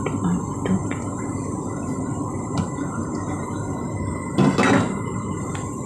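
A glass pot lid set down onto a stainless steel cooking pot, knocking against the rim twice in quick succession about four and a half seconds in. A few faint small clicks come earlier, over a faint steady hiss.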